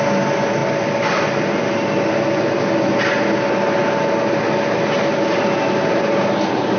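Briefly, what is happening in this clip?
Cotton opener machine running steadily: a constant motor hum over an even rush of noise as opened cotton fibre blows out of its outlet.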